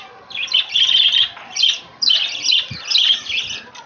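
Pet parrots squawking: a run of short, harsh, high calls with brief gaps between them.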